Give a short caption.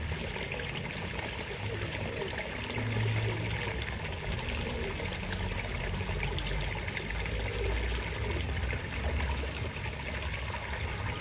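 Water trickling steadily in a garden pond.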